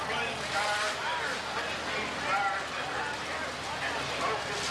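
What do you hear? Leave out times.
Demolition-derby cars' engines running on a dirt track, mixed with a steady hubbub of crowd voices.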